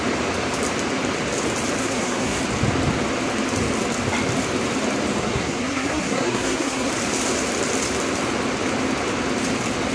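Steady, even hiss of background noise, with faint light rustles and clicks now and then as a plastic surprise egg and a small toy car are handled.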